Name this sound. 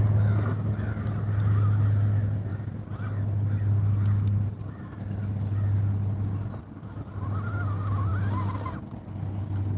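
RC car motor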